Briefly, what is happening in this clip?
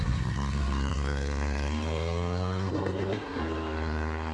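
An engine revving up and accelerating hard. It starts suddenly, with a few sharp clicks, climbs in pitch and holds high.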